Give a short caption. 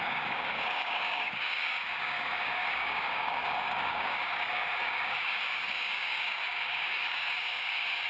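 Steady rush of wind buffeting the camera microphone during a skydiver's freefall, a loud, even roar of air that swells and eases slightly.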